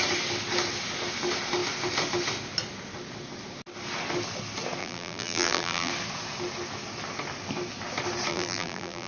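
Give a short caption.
A spatula scraping and stirring melting jaggery in an aluminium kadai, with a steady sizzle as the jaggery cooks down into syrup.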